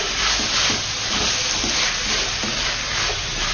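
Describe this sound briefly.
Diced vegetables sizzling as they stir-fry in a pan, stirred with a wooden spatula.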